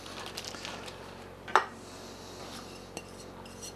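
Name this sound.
plastic bag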